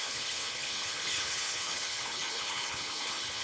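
Gas heating torch burning with a steady hiss, its flame played on the bent lip of a steel truck wheel rim to heat the metal for repair.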